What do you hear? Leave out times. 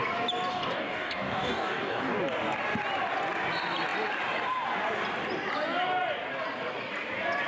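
Live sound of a basketball game in a gym: the chatter of many voices throughout, with a basketball bouncing on the court floor.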